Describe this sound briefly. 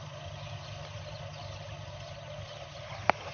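A low, steady engine hum in the distance.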